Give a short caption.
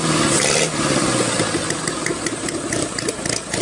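Miniature working model internal-combustion engine running.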